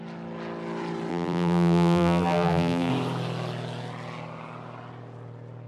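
Propeller airplane flying past: the engine drone swells to a peak about two seconds in, drops in pitch as it passes, then fades away.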